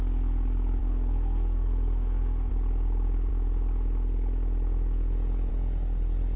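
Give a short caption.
Ford Focus RS's 2.3-litre turbocharged four-cylinder idling steadily through its stock exhaust just after a cold start, a low, even note.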